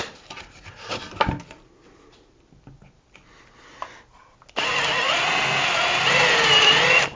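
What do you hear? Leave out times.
Milwaukee cordless drill boring into plywood with a Forstner bit.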